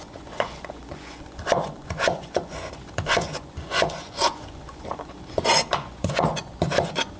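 Kitchen knife cutting a peeled raw potato into pieces on a wooden cutting board: a series of uneven knocks as the blade goes through and meets the board, with a brief scrape about six seconds in.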